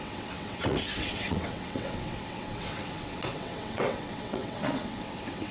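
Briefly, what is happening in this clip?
Small knife cutting a cooked chicken sausage on a wooden chopping board.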